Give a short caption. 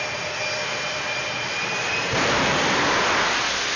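Jet engine of a jet-powered semi truck running at the line with a steady high whine.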